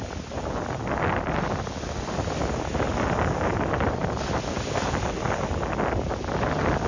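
Wind buffeting the microphone: a loud, steady low rumble with irregular gusts.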